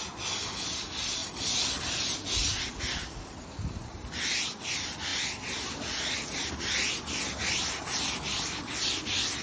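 Stiff-bristled deck brush scrubbed hard back and forth along the grain of wet Dekorator Voyage composite decking, about two to three strokes a second, with a short pause about three seconds in. This is heavy-duty scrubbing to clean the deck.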